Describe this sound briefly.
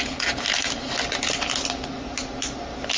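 Plastic packaging of a wax melt sample crinkling and crackling in irregular bursts as it is handled and opened.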